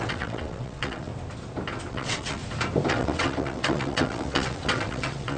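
1975 KONE inclined traction elevator running: a steady low hum with irregular clicks and rattles, which grow denser and louder about three seconds in.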